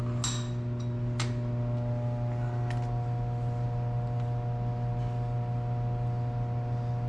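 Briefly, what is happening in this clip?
A loud, steady machine hum runs throughout.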